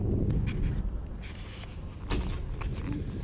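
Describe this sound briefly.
Low rumble and scraping handling noise from a carried camera, with scattered clicks.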